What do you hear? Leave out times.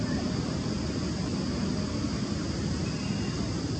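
Steady outdoor background noise: a low, even rumble with a constant high hiss above it.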